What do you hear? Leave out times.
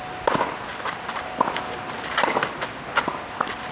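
Tennis rally on a clay court.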